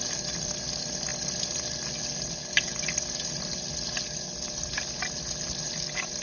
Sound effects > Natural elements and explosions
WATRMisc-Samsung Galaxy Smartphone, CU Water Dispenser, Reptile, Automatic Nicholas Judy TDC
An automatic reptile water dispenser.
Phone-recording, automatic, dispenser